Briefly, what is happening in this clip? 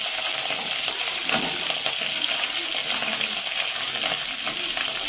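Green chillies and curry leaves sizzling in hot coconut oil with mustard seeds in an aluminium kadai: a steady hiss, with a few sharp clicks as a metal spoon stirs them against the pan.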